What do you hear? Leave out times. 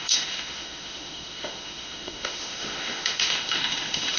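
A few sharp clicks and knocks from a revolver and a tin cup being handled at a card table, over quiet room tone.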